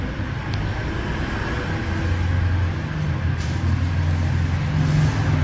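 Steady low motor hum under a faint background hiss, with a short hiss about three seconds in and a faint tick near the start.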